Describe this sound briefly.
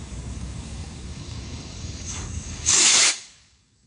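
Brothers Skybolt firework rocket: its lit fuse hisses steadily.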